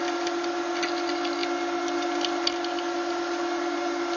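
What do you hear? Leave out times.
Small scattered metal clicks and taps of machine screws being set into the holes of a 3D printer's bed plate and turned with a hand screwdriver.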